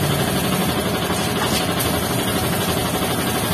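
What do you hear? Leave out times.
Steady machine hum with an even hiss, unchanging throughout.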